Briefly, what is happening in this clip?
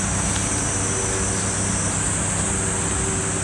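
Steady workshop background noise: a low hum under a constant high-pitched hiss, with no distinct events.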